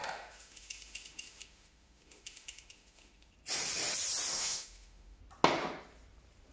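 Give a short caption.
Small clicks, taps and rubbing from hands cleaning a hammer drill.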